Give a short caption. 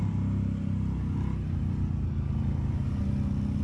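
Quad bike (ATV) engine running under way at fairly steady revs, with the note wavering a little.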